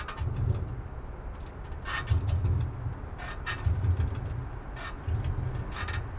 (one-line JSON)
{"title": "quarry, Marušići, Croatia - void voices - stony chambers of exploitation - crane cabine", "date": "2015-04-05 13:40:00", "description": "spring, wind bora", "latitude": "45.41", "longitude": "13.74", "altitude": "267", "timezone": "Europe/Zagreb"}